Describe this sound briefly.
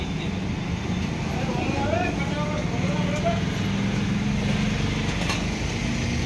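Busy street-food stall ambience: background voices and steady traffic hum.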